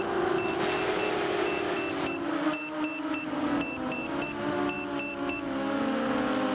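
KingKong 260 FPV quadcopter's brushless motors and propellers whining, the pitch sagging and splitting into several tones as the LiPo battery goes flat, while a low-battery alarm beeps in quick sets of three about once a second. Near the end the motor sound falls away and cuts out as the power fails.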